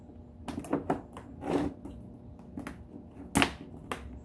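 Hard plastic clip and panel parts of a pirate ship prop clicking and knocking as a clip is pushed onto a plastic bar: a run of sharp clicks, the loudest about three and a half seconds in.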